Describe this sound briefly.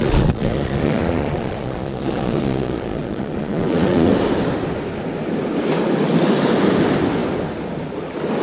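Small sea waves breaking and washing up a pebbly shore.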